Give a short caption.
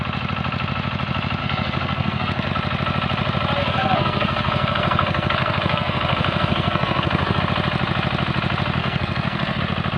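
Two-wheel hand tractor's engine running steadily with a fast putter while it tows a leveling board over ploughed soil.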